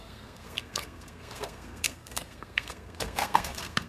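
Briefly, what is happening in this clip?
Wet mud squishing and crackling as hands and bare feet press and knead it into mud-caked mesh sneakers.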